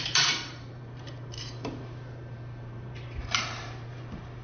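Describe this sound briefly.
Metal clicks and clinks of a hex key and the aluminium tamp pad assembly of a label applicator being loosened, shifted and handled.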